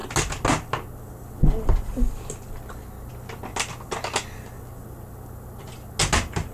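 Scattered light clicks and knocks, with a duller thump about one and a half seconds in: a plastic water bottle being handled and set up around a metal step stool between flips.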